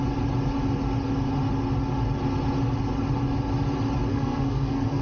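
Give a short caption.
Steady airflow noise inside a glider's cockpit in flight.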